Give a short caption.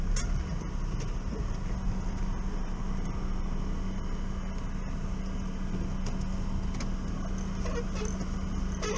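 UAZ 452 van's engine running steadily under way, heard from inside the cab as a constant low hum and rumble.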